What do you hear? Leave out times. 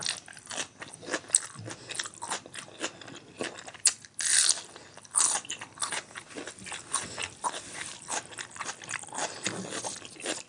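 Close-miked chewing of a mouthful of rice, dal and masala baingan.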